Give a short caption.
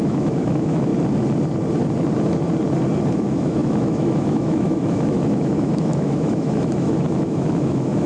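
Steady roar inside the cabin of a Boeing 757-200 in flight: its Pratt & Whitney PW2037 turbofans and the airflow over the fuselage make a deep, even rumble that does not change.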